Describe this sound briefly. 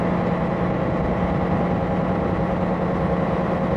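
Diesel engine of a small gravel-carrier ship running steadily as the ship moves slowly past.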